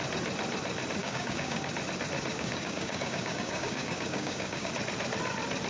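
Live-steam model locomotive with a vertical boiler running fast with its driving wheels spinning in place, giving a rapid, even mechanical beat.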